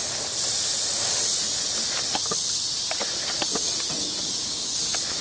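Steady, high-pitched insect chorus, with scattered soft knocks and clicks from a ridden horse's hooves on dirt and its tack as it walks.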